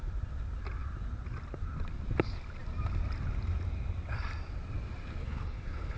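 Low rumble of wind and surf water buffeting a camera held at the water surface, with a few small splashes and knocks against it.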